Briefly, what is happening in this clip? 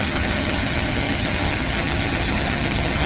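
Small-block Chevy V8 engine idling steadily.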